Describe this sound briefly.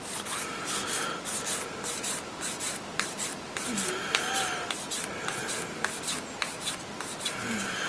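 A sanding pad rubbed back and forth along a thin plastic model gun barrel, smoothing it after its mould line has been removed. It starts as a faint, steady rubbing.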